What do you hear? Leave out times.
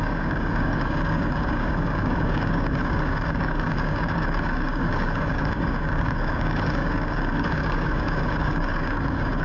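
Vehicle engines running steadily with a low rumble, unbroken throughout.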